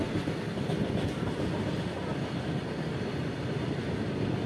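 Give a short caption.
Indian Railways passenger coach running at speed, heard at an open window: a steady rumble and clatter of wheels on rail, mixed with the noise of a freight train of covered open wagons running alongside on the next track.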